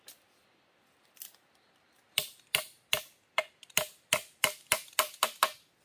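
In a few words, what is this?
machete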